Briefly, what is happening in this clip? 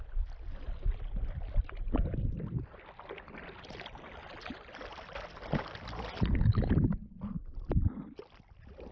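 A Labrador retriever swimming, its strokes splashing and sloshing water close to the GoPro it is wearing in irregular, choppy bursts.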